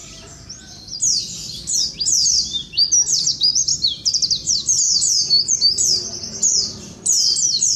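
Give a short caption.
A flock of white-eyes (pleci) chirping: many short, high calls overlapping in rapid runs, broken by a few brief pauses.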